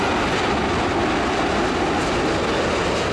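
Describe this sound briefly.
Jet airliner's engines passing the runway.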